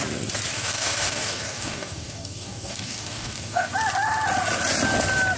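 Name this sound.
rooster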